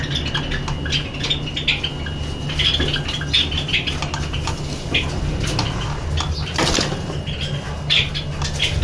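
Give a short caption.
Scattered clicks, scratches and rustling from a wooden nest box on a wire bird cage being handled and opened, its nesting fibre disturbed, with faint bird chirps now and then.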